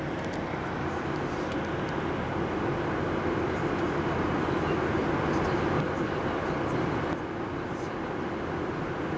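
Steady cabin noise inside a Boeing 737-700 in flight: the drone of its CFM56-7B turbofan engines and the rush of air over the fuselage, even throughout.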